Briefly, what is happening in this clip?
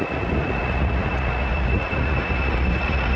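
Boeing 747's four jet engines at takeoff power.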